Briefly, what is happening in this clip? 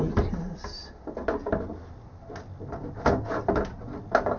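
Plastic rear case of a Philips CM8833 CRT monitor being slid back on over the chassis and fitted into place: irregular plastic knocks, clicks and scrapes.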